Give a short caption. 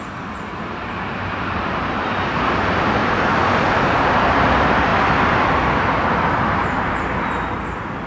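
A road vehicle passing.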